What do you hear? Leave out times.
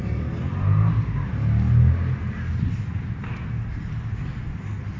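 City street traffic running steadily.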